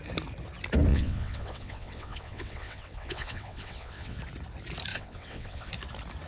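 A few gray langurs eating apples on grass, with faint rustling and small clicks. One loud dull thump comes about half a second in.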